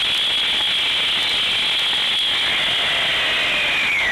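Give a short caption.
Hand-held concrete saw cutting into a concrete slab, with a steady high whine over grinding noise.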